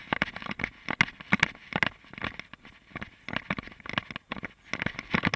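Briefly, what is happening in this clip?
Continuous crackling rustle and knocks from a camera worn by a running person, jostling with each stride, with footfalls on a dirt and grass path.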